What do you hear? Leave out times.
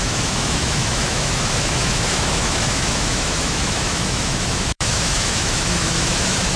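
River in flood rushing and churning down a cascade, a steady loud rush of water.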